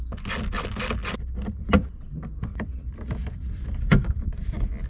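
Hard plastic dashboard trim being handled: a rustling scrape about half a second in, then a few sharp plastic clicks and knocks, the loudest just before the end.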